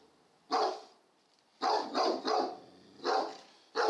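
German shepherd barking at a decoy in a bite suit: one bark, a pause of about a second, then five more barks in quick succession.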